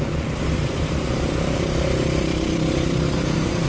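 Motorcycle engine running on the move, with road and wind noise; its note rises a little and gets slightly louder about two seconds in.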